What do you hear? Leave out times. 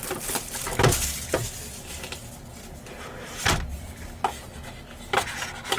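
Cardboard trading-card box being opened and cards in rigid plastic holders handled and stacked on a table: scattered clicks, taps and knocks.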